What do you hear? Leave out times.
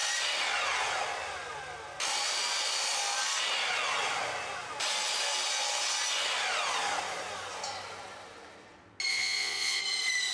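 A run of shop power tools cutting wood, joined by hard edits.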